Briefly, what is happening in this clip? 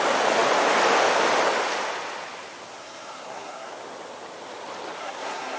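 Ocean surf breaking on a beach.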